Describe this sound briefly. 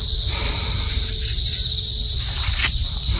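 A steady, high-pitched insect chorus with a pulsing texture fills the air over a low steady rumble. A few faint clicks are heard.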